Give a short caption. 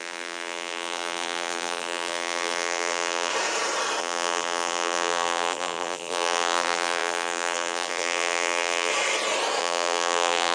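Handheld butane gas torch.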